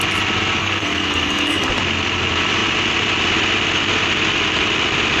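Massey Ferguson 385 tractor's diesel engine running steadily while it drives the hydraulics that tip a loaded trailer bed up to dump soil.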